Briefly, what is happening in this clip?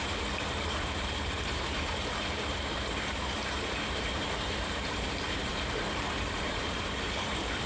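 A steady rushing hiss of background noise.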